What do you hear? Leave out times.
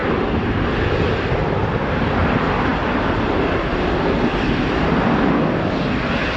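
Boeing 737 jet airliner's engines at takeoff thrust during the takeoff roll and lift-off, a loud continuous rushing jet noise.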